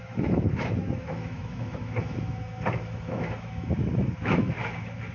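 Excavator's diesel engine running steadily while it digs, with a series of irregular knocks and clanks as the bucket works in the earth and stones, the loudest about half a second in and near the end.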